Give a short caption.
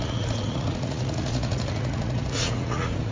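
Fingers mixing rice on a stainless steel plate: faint soft rubbing and scraping.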